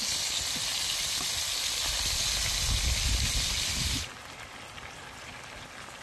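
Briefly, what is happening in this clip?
Steak sizzling in hot fat with thyme and garlic in a cast-iron skillet.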